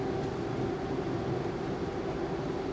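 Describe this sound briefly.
Electric cable funicular car running down its track to the valley station: a steady mechanical hum with a drone held at one pitch.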